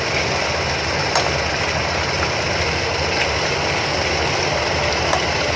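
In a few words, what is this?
spoon in pot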